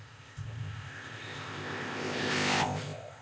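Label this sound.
motorcycle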